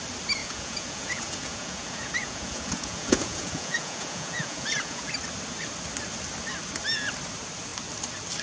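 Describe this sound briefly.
A flock of parrots, galahs and crimson rosellas, giving short scattered chirping calls at a seed feeder, with a few sharp clicks over a steady high hiss.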